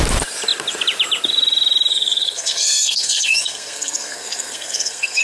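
European greenfinch singing: a few short notes, then a rapid even trill lasting about a second, followed by quick falling sweeps and scattered twittering.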